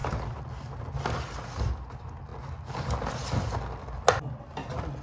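Clear plastic egg carton being handled and opened: crinkling and rustling plastic in short bursts, with one sharp snap a little over four seconds in.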